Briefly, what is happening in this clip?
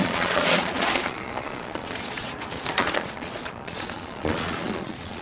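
Soft footsteps and rustling paper as papers are pulled from a manila envelope and handled, in several short bursts.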